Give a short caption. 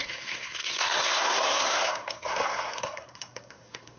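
Cockles in their shells tipped from a plastic colander into a pot of boiling water.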